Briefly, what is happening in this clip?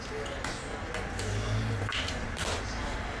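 Baseball trading cards and their plastic wrapping being handled by hand: light rustling with a few sharp clicks and taps.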